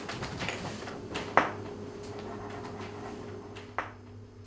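A few scattered light knocks and clicks over a faint steady low hum; the loudest knock comes a little under one and a half seconds in, and another comes about three and a half seconds in.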